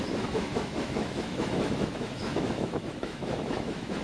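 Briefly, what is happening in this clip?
Passenger coach of a steam-hauled heritage train running along the line, heard from an open carriage window: steady noise of wheels on the rails and rushing air, with irregular knocks from the running gear.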